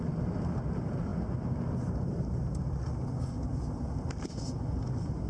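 Steady low rumble of road, engine and wind noise inside a moving pickup truck's cab, with one faint click about four seconds in.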